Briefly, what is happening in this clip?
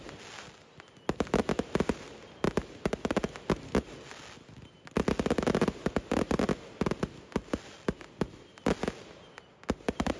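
A fireworks finale going off: rapid, dense volleys of sharp bangs and crackling reports, one after another.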